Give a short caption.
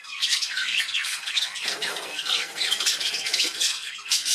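Many budgerigars chattering together: a dense, continuous mix of short chirps, warbles and harsh squawks.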